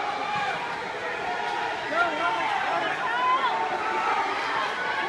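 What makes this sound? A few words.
crowd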